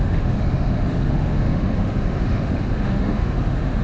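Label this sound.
street noise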